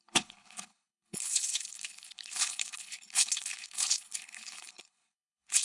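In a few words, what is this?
squelching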